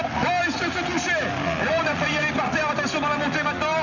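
Motocross motorcycle engines revving up and down as riders race through a dirt corner, with a man's commentary over them.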